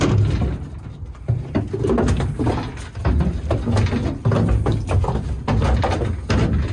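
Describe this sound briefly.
Irregular knocks, bangs and clatter inside a cattle trailer as a load of young heifers shift about, their hooves and bodies striking the floor and sides.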